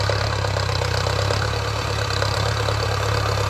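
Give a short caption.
Mahindra Arjun Novo 605 DI-i tractor's four-cylinder diesel engine running steadily while it pulls a seed drill, with a deep steady hum.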